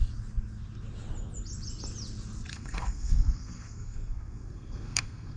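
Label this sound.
bird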